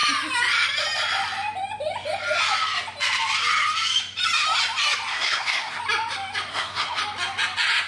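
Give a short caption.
White cockatoo calling loudly in a long, almost unbroken run of harsh screeches and squawks.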